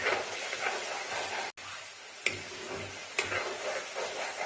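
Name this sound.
frying pan stirring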